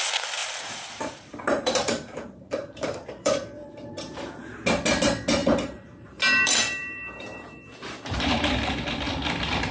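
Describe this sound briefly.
Gas welding torch flame hissing steadily while it melts aluminium into a motorcycle wheel's bearing housing.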